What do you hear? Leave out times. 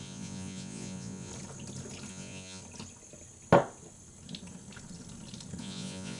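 Kitchen tap running into a stainless steel sink.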